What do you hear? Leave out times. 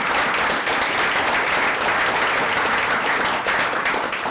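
Audience applauding.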